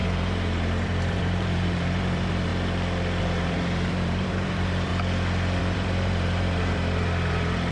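Toro Wheel Horse 520H garden tractor engine running steadily and smoothly, purring like a kitten, as the tractor is driven along.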